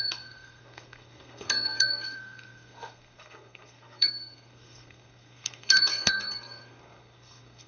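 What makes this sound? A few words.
bell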